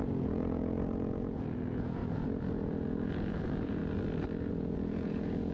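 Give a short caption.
ATV engine running while the quad rides along a dirt track, its pitch rising and falling a few times with the throttle.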